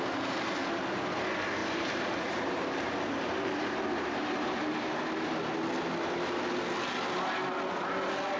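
Several dirt-track race trucks running at speed around the oval. Their engines blend into a steady, loud drone, with overlapping engine tones that shift in pitch as the pack goes around.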